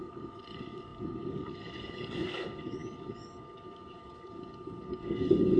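African elephants splashing water at a waterhole: one throws a trunkful of water that lands with a loud splash near the end, after softer splashing about a second and two and a half seconds in. Small birds chirp faintly.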